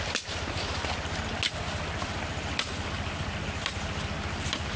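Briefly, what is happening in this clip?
A knife chopping bamboo.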